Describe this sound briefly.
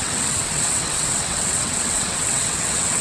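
Insects chirping in a faint, steady, pulsing high trill in autumn woodland.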